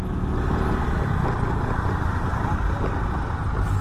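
Steady riding noise on a moving TVS Jupiter scooter: its 110 cc single-cylinder engine running under a low rumble of wind and road noise on the microphone.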